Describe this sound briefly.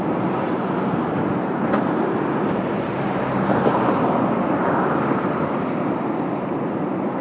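City street traffic: cars passing one after another, each swelling up and fading away over a steady road hum, with a couple of brief clicks.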